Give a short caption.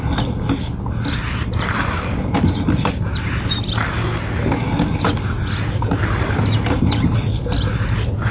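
A steady low hum with scattered, irregular light clicks and ticks as a sewer inspection camera's push cable is drawn back through the line onto its reel.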